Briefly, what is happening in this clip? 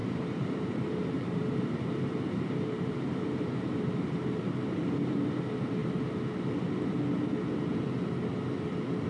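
Airliner cabin noise on the landing approach.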